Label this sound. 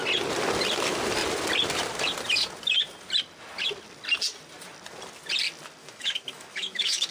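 budgerigar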